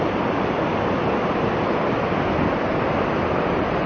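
Steady rush of a fast mountain river running over rocks and boulders.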